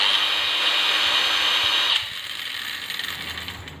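DeWalt DWE4377 angle grinder running unloaded with no disc fitted, on speed setting 3: a loud steady high whine. It is switched off about two seconds in and then spins down. During the run its outer flange nut works itself loose on the spindle.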